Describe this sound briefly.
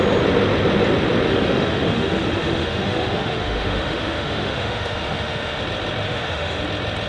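Radio-controlled scale models of a Zettelmeier ZL 4001 wheel loader and a MAN tipper truck running, with a steady mechanical whine and engine-like drone.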